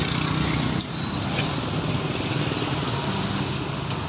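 An engine running close by over a steady wash of street and market noise. It is loudest at first and drops off sharply about a second in, leaving a lower engine hum under the background noise.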